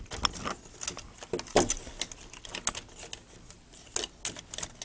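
Hard plastic parts of a Takara MP-11NR Ramjet Transformers figure being handled and moved, giving irregular clicks and clacks as joints and panels are shifted into place. A couple of louder clacks come about two seconds in and again past four seconds.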